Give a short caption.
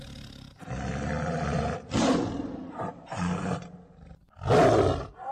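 Tiger roaring and growling over and over.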